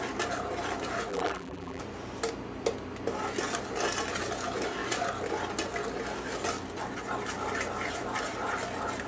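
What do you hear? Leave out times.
Wooden spoon stirring and scraping around a stainless steel saucepan, a steady run of small irregular scrapes and knocks against the pot. The chocolate-sugar mixture in it is heating on high toward a boil.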